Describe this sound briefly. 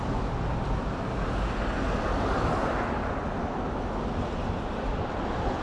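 City street ambience: a steady wash of road traffic.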